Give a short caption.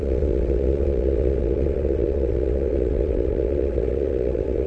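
An engine idling steadily with a deep hum.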